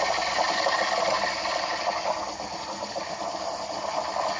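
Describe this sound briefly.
Espresso machine steam wand frothing milk in a metal pitcher: steady hissing and gurgling.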